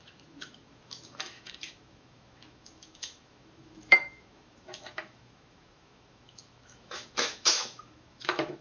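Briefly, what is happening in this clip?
Close eating sounds of blue crab: wet chewing and sucking of crab meat off the fingers.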